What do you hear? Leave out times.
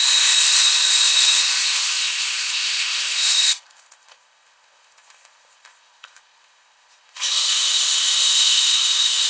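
Bench belt sander running and grinding a bevel into a leaf-spring steel knife blade, a steady abrasive rasp with a high whine that comes and goes.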